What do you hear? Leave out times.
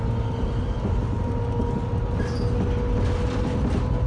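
Cabin sound of a MAN Lion's City city bus on the move: a steady low engine rumble.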